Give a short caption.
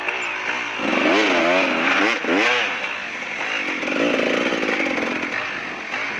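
KTM 380cc two-stroke dirt bike engine revving up and down as the throttle is worked, with repeated quick rises and falls in pitch.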